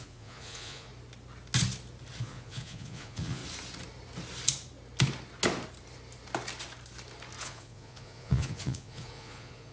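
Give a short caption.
Plastic shrink wrap on a vinyl LP sleeve being slit with a blade and handled, crinkling and tearing, with irregular sharp clicks and taps of the sleeve and tool against the tabletop.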